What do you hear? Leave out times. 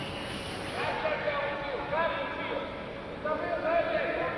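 Voices of people talking and calling across a large indoor pool hall.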